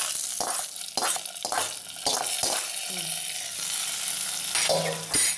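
Hot-oil tempering of mustard seeds, urad dal and dried red chillies sizzling as it is tipped from a small pan into mashed ridge gourd. A metal spoon scrapes and knocks against the pan and cooker while it is stirred in. A single loud sudden noise comes about five and a half seconds in.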